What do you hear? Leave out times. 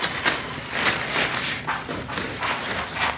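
Crumpled tissue paper rustling and crinkling in irregular bursts as kittens dig, pounce and wrestle in a tissue-paper pit, with a few soft thumps early on.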